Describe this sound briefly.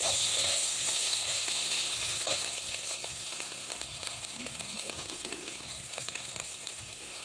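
Onions with garlic, ginger paste and ground turmeric sizzling in hot oil in a metal kadai as a metal spatula stirs and scrapes against the pan, with a few sharp taps of the spatula on the metal.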